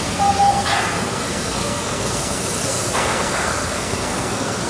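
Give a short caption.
Factory interior ambience with heavy activity: a dense, steady machinery din under a wavering whine.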